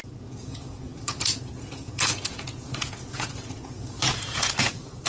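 Scattered short clicks and light knocks of a laptop's plastic case and parts being handled and fitted back together, about six in all, the loudest two near the end, over a faint steady low hum.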